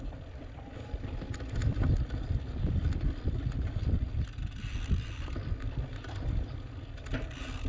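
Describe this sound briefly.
Cyclocross bike ridden at race pace over rough ground, with a constant low rumble of wind on the microphone and frequent rattles and clicks from the bike.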